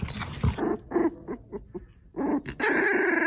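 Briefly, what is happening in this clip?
A young puppy crying: a run of short high cries that grow longer and louder.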